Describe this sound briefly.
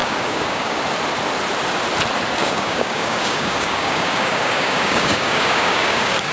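A rushing mountain creek.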